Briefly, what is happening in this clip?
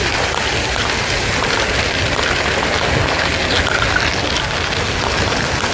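Bicycle rolling along a rough asphalt path: a steady gritty hiss from the tyres with frequent small clicks and rattles.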